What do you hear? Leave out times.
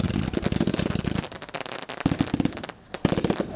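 Consumer firework cake firing.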